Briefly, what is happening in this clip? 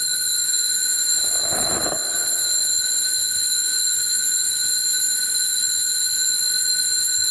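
Altar bells rung without pause to mark the elevation of the consecrated host: a steady, high ringing that does not fade.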